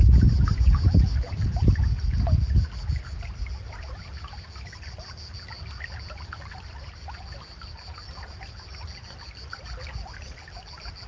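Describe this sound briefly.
Water of a small stream trickling and running, under a steady high-pitched hiss or buzz.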